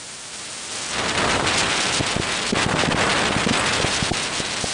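Passenger train in motion: a rushing noise swells about half a second in, with a run of irregular sharp knocks through the middle.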